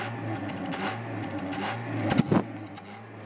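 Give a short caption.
Car exhaust at the tailpipe as the engine is revved again and again with the gas pedal, the revs rising and falling.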